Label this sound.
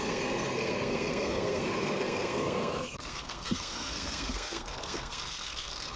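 butane torch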